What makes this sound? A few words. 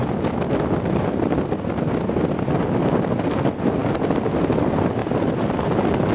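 wind noise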